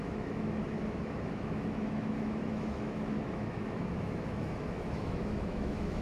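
An R32 subway train standing at an underground platform, giving a steady hum with a low tone under it from its idling equipment. Its horn starts to sound right at the very end.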